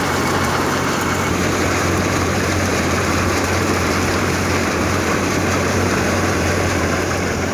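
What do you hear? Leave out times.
Fiat 480 tractor's three-cylinder diesel running steadily under load, driving a belt-and-pulley wheat thresher by its PTO shaft, with the thresher running flat out as grain and straw pass through. The load is heavy because the wheat is damp.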